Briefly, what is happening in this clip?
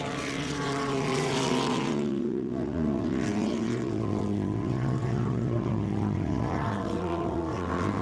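V8 jet sprint boat engine running hard around the course, its revs rising and falling again and again as the boat accelerates and backs off through the turns.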